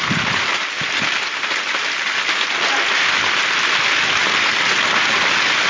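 Steady hiss of heavy rain falling on muddy standing water, slowly growing louder.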